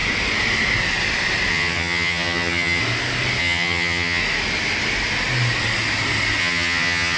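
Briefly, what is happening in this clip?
Self-serve car wash pressure wand spraying a steady jet of soapy water onto a car's body and glass.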